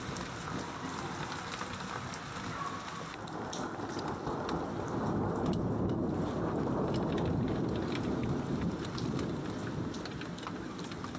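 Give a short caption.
Rain falling as a steady hiss.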